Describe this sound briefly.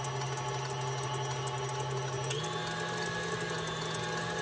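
KitchenAid stand mixer's motor running steadily as its wire whisk beats egg whites in a stainless steel bowl.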